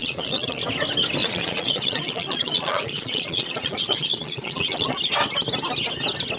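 A crowd of young chicks peeping continuously and overlapping while they feed.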